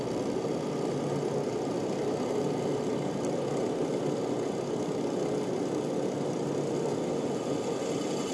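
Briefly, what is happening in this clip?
Drill press motor running steadily while a bit drills a half-inch hole through a metal bracket.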